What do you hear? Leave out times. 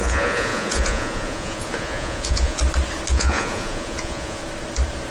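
Computer keyboard typing: faint keystrokes in short irregular runs with pauses between them.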